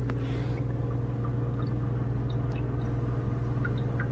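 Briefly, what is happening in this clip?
Steady hum of a reef aquarium's pumps and water circulation.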